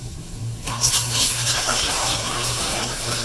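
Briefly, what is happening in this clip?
Vinegar pouring from a plastic bottle through a plastic funnel into a plastic soda bottle.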